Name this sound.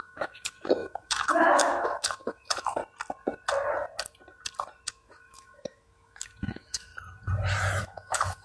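chewing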